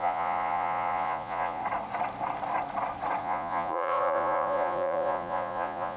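Model Southern Pacific AC-4 4-8-8-2 steam locomotive running with its freight train, a steady chuffing and rolling rail noise, then one loud steam whistle blast about three and a half seconds in that lasts around two seconds.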